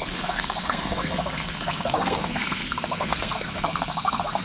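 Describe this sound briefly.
Steady, high-pitched drone of insects in the surrounding brush, with runs of quick, light ticking and rustling over it.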